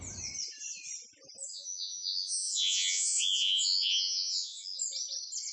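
Small songbirds chirping and trilling in quick, high notes, loudest around the middle. A brief stretch of low outdoor hiss cuts off about half a second in.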